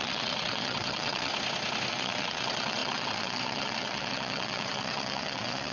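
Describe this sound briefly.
1998 Ford semi tractor's diesel engine idling steadily.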